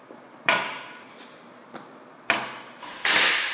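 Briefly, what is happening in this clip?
Metal knocks from a seal removal bar worked through the axle tube of a Dodge Ram AAM 9.25 front axle, driving out an inner axle shaft seal.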